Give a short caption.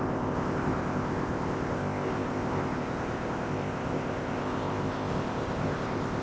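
Pacific surf breaking and washing up a flat sand beach: a steady, unbroken rush of waves.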